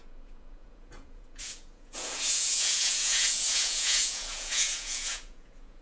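Hissing spray: a short burst, then a steady spray lasting about three seconds, with a soft knock near the end.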